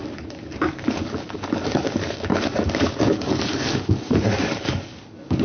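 Packaging of a boxed trading-card collection crinkling and rustling as it is handled and unwrapped, with many small clicks and crackles and a brief lull about five and a half seconds in.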